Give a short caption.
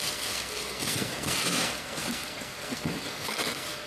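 Knocks and clatters of hard plastic wall-fan parts being handled on a tiled floor, with rustling of plastic packaging.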